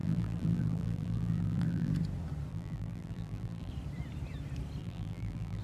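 An engine running with a steady low hum, with small birds chirping from about two and a half seconds in.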